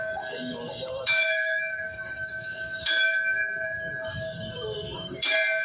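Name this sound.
temple bell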